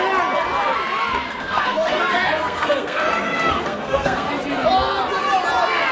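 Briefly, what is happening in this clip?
Ringside crowd of spectators, many voices shouting and chattering over one another, loud and continuous.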